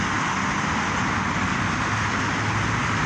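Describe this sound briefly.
Steady city street traffic: cars driving past, a continuous wash of engine and tyre noise.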